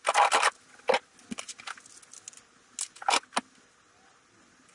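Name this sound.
tools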